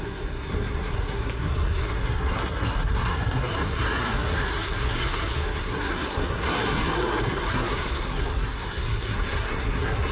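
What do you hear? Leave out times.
Mountain bike descending a packed-dirt trail: wind buffeting the microphone in a steady low rumble over the rolling hiss of the tyres, with a few short rattles and knocks from the bike over bumps.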